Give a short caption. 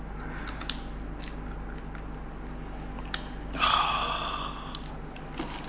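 Cooked mud crab shell being worked apart by hand.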